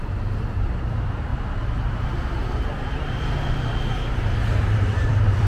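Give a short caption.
Street traffic.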